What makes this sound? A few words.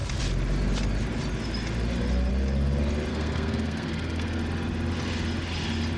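car engine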